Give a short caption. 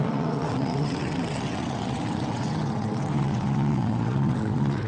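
V8 drag racing engines: a rail dragster's engine runs through a burnout.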